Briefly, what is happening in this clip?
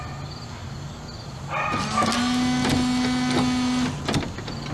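Dodge Dakota windshield wiper motor switched on and driving the wiper arms through a freshly replaced linkage bushing.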